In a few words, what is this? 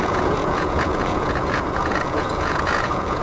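vehicle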